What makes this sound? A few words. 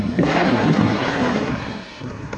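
water splash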